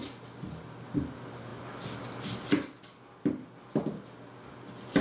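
Chef's knife cutting through an onion and knocking against a plastic cutting board: about six sharp, irregular knocks, the loudest near the end.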